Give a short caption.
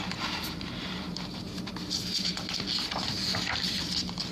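Pages of a hardcover picture book being turned and hands brushing and tapping on the paper.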